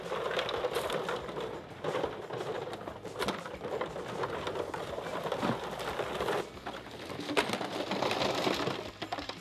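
Plastic goose decoys and gear being handled and loaded onto a trailer: a dense rustling, crinkling clatter with a few sharp knocks.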